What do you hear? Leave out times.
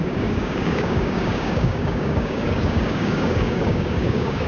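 Rushing, churning whitewater of a river rapid around an inflatable raft, heavy and steady, mixed with wind on the microphone.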